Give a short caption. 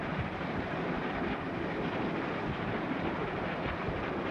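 Victorian Railways R class 4-6-4 steam locomotive running under way, heard from inside its cab: a steady, loud din.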